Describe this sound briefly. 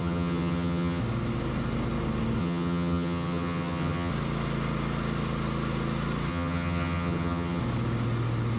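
Cub Cadet XT1 ST54 riding lawn mower running steadily while mowing thick tall grass and weeds.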